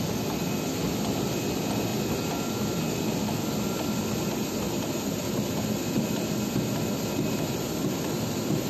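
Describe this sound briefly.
CNC oscillating-knife leather cutting machine running as it cuts shoe-upper pieces: a steady, dense mechanical noise. Faint whining tones shift in pitch as the cutting head moves.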